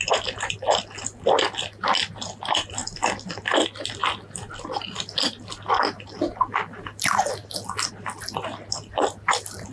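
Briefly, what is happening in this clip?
Close-miked mouth sounds of a person eating pork curry with green eggplant and white rice.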